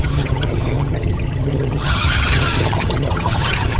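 Water lapping and trickling against the rocks at the water's edge, over a steady low rumble.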